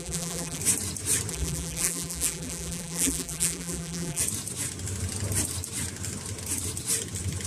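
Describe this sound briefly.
S-530S LED pick-and-place machine running.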